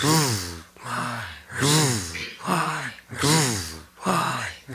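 A man's voice in rhythmic, breathy chanting: a level voiced breath followed by one that rises and falls in pitch, the pair repeating evenly about every second and a half.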